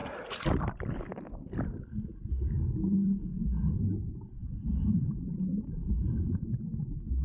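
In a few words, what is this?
water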